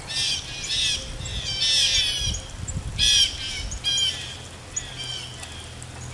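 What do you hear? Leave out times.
Northern cardinals calling.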